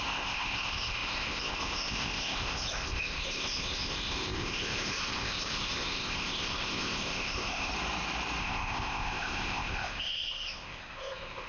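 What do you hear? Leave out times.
Go-kart running at speed around an indoor track, heard from onboard: a steady, loud, high-pitched squeal and whine over the running kart.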